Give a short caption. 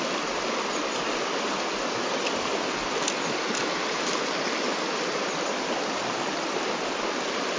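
Shallow stream running over a rocky riffle: a steady rush of moving water.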